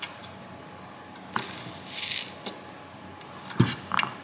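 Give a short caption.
Copper desoldering braid and a soldering iron tip being worked against the joints of a circuit board: a scattered string of short scrapes, rustles and clicks, some rapid and rasping.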